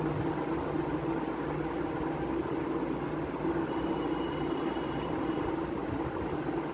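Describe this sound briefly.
A steady low mechanical hum with an even hiss.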